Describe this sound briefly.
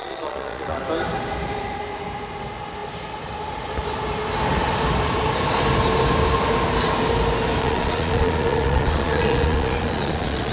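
E259 series Narita Express electric train pulling into the platform and slowing to a stop.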